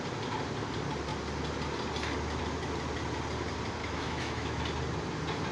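Steady low machine drone with a hum at the bottom, and a few faint light clicks.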